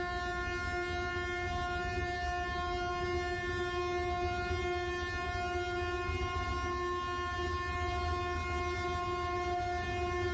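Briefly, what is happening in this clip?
One long, unbroken horn blast held at a steady pitch, over a low rumble. It is sounded in mourning for the earthquake victims.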